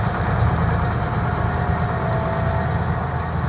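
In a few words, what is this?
tractor engine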